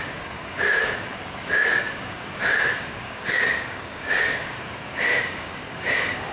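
Short, sharp breaths out through the nose, eight in an even rhythm of about one a second, in time with pulsing kicks of the back foot into an exercise ball.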